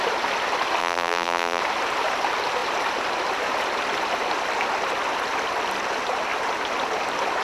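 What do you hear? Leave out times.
Shallow stream running over stones.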